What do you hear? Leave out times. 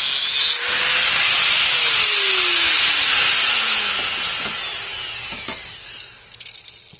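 Angle grinder with a cutting disc slicing through thin sheet metal, a loud harsh hiss.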